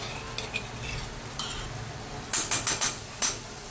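Chopped onions and ginger-garlic paste sizzling in hot oil in a steel kadai. A wooden spatula knocks and scrapes against the pan several times in quick succession about two and a half seconds in, and again near the end.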